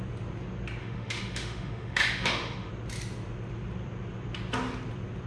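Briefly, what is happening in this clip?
Scattered metal clicks and clinks of hand tools working on a Farmall Super C's engine while the cylinder head is being removed, over the steady hum of a large shop fan.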